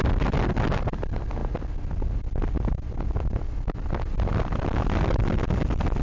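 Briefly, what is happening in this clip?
Wind buffeting the microphone of a camera carried on an open motor vehicle on the move, over a steady low engine drone. The wind swells into louder gusts several times.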